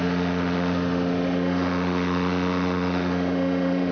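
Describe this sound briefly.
Paramotor engine and propeller running steadily.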